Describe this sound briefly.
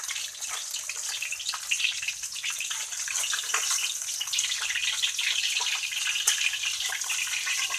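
Fish frying in hot oil in a steel wok: a steady sizzle and crackle.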